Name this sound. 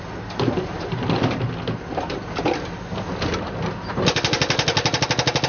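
hydraulic breaker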